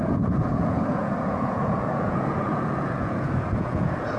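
Distant rumble of a Boeing 737-200's Pratt & Whitney JT8D turbofans on final approach, under gusty wind on the microphone that is strongest in the first second.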